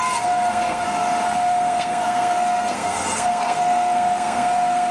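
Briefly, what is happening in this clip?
Hydraulic forging press running with a steady whine while it presses a hot Damascus billet.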